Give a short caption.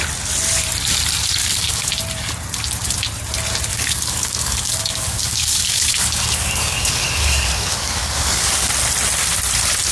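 Water spraying from a garden hose onto plants and brick steps, splashing and trickling.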